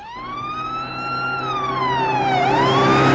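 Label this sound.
police siren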